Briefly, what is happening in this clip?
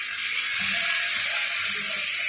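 Toy remote-control helicopter in flight, its small electric motor and spinning rotor blades making a steady, high-pitched whir.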